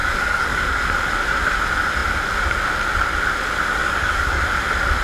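River rapids rushing, a steady whitewater roar.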